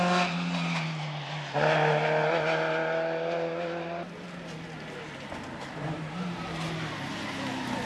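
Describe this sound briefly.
Rear-engined Škoda saloon rally car driven hard on a stage.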